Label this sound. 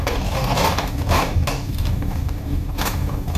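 peanuts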